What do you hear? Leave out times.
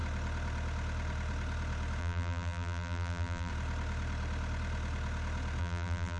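Cat 247 skid steer's diesel engine idling steadily.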